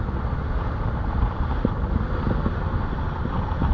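Steady low rumble of a fishing outrigger boat's engine running under way through rough sea, with wind on the microphone and the wash of water along the hull.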